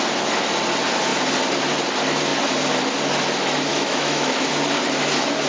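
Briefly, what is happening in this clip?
A multi-electrode spot-welding machine making welded wire mesh in rolls, running continuously: a loud, steady low hum that pulses in a regular rhythm over constant machine noise.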